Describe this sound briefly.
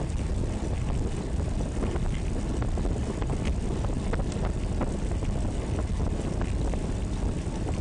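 Heavy wind buffeting on a bicycle-mounted Cycliq Fly6 camera's microphone as the bike rolls along the road.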